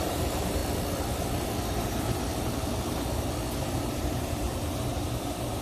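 A steady low rumble of outdoor background noise, with no distinct events.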